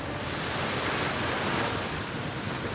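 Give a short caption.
Small waves washing onto a sandy shore.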